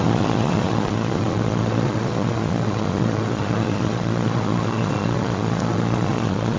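Steady drone of running machinery: a constant low hum with an even rushing noise over it.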